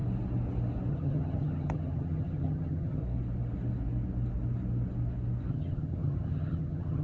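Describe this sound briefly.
Leslie Locke Play It Again Sam ceiling fan running steadily, its motor giving an even, low hum.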